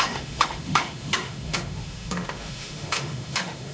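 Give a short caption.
Chicken sizzling on a large flat tawa griddle while metal spatulas scrape and clack against the iron, stirring and chopping the pieces.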